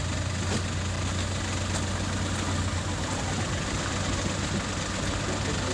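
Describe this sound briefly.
Engines of old Land Rovers and other four-wheel-drive vehicles running as they drive slowly past on a gravel track: a steady low engine drone under a dense, noisy rush.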